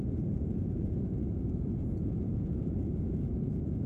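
Steady, deep cabin noise of an Airbus A320-family jet climbing after take-off: engine and airflow noise heard from inside the cabin, even throughout.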